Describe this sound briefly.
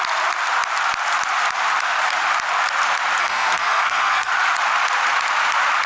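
Large crowd of football supporters in a stadium stand, a dense steady roar of crowd noise with a fast, regular beat of sharp claps or hits running through it.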